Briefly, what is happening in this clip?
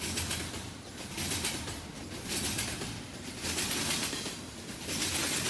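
Double-stack intermodal freight train of articulated well cars rolling past close by, its wheels clacking in a steady rhythm over the track and a junction switch.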